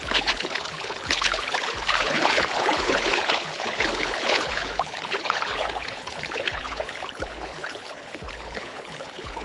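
Small waves lapping and splashing against the rocks of a lakeshore, a steady watery wash with many small splashes.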